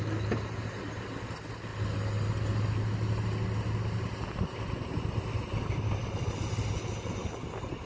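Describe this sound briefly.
Diesel tipper truck's engine running steadily while its hydraulic hoist raises the loaded body to dump soil.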